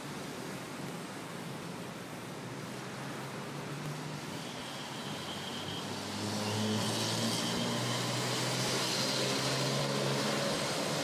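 Road traffic noise from a busy city street, with a vehicle engine running close by that grows louder a little past the middle.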